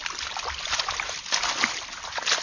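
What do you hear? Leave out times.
Hands digging in shallow muddy water: irregular splashing and sloshing, with wet mud squelching and water dribbling off a lifted handful.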